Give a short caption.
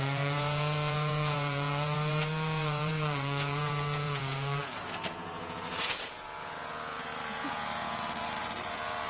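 Chainsaw cutting through a tree trunk, its pitch dipping and rising under load.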